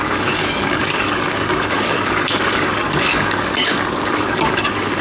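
A metal ladle stirring thick nam ya fish curry sauce as it simmers in a stainless steel frying pan, over a steady hiss of cooking. The ladle clinks against the pan several times in the second half.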